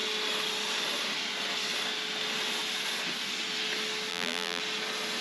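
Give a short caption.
Electric paint sprayer's turbine running steadily with a loud hiss of air while spraying paint onto a tractor.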